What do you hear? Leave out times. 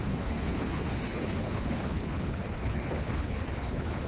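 Cessna 172 in flight: a steady engine and propeller drone under rushing airflow, heard from a camera mounted on the wing.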